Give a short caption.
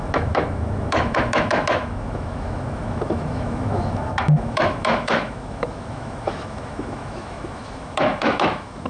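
Hammer striking an elm frame, driving its mortise-and-tenon joints home in quick bursts of three to five sharp knocks, with single blows between.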